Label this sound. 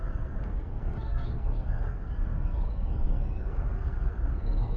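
crow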